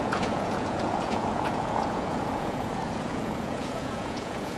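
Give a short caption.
Vintage two-axle electric tram running along its street track, a steady rumble and hum of wheels and motor that slowly fades as it moves away, with a few faint clicks.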